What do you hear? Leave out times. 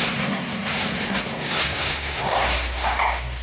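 Woven plastic bag rustling and crackling as dried chimpanzee skulls are pulled out of it and handled, with a few light knocks.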